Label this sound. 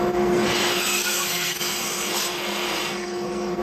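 table saw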